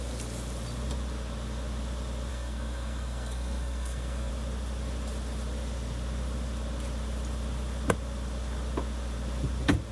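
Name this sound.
truck engine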